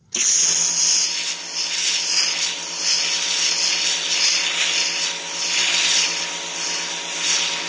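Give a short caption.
A single sharp knock.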